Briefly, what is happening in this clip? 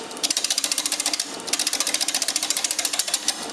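Wooden bowl blank spinning on a Delta wood lathe while a hand-held turning tool cuts into it: a loud, fast, regular rattling scrape.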